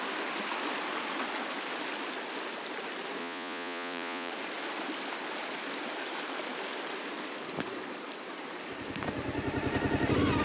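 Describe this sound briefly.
A steady rushing noise.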